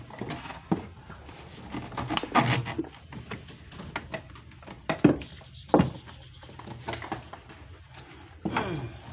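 Plastic casing and base of a washing machine being handled and shifted: irregular knocks, clatter and scraping of hard plastic parts, with a few louder bumps about two and a half, four and a half and five and a half seconds in and near the end.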